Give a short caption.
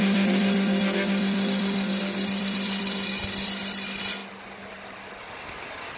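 Horizontal band sawmill blade running steadily through a large hardwood log, with a sustained hum under the cutting noise.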